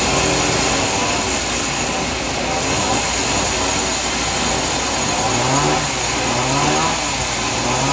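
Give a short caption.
Sawmill machinery running with a loud, steady mechanical noise as coconut trunks are sawn.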